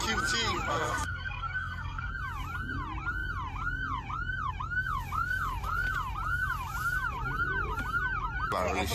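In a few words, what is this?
police siren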